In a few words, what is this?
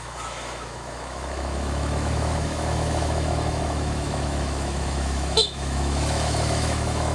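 vehicle engine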